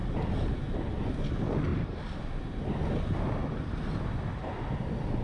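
Heavy wind buffeting an action camera's microphone on an inline skater moving at about 30 km/h, a steady low rushing noise, with the skate wheels rolling on asphalt underneath.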